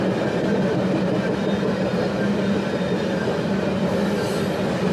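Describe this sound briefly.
Loaded coal train of hopper cars rolling by: a continuous rumble of steel wheels on rail, pulsing with the clicks of the wheels over rail joints.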